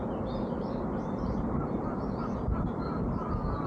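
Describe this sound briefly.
Many birds chirping and twittering in a steady stream of short calls, over a constant rush of background noise, with a few dull thumps.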